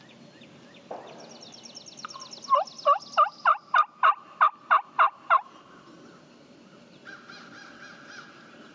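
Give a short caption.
Turkey calling.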